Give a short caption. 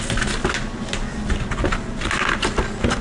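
Cardboard game box being opened and its contents handled: irregular clicks, taps and rustles of card, paper and plastic wrapping.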